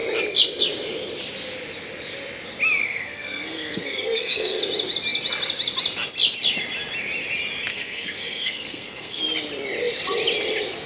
Soundscapes > Nature
Ambient soundscape of a Polish forest. Recorded in Poland, this track features various birdsong and natural background sounds typical for a forest environment. No human noise or mechanical sounds. Effects recorded from the field.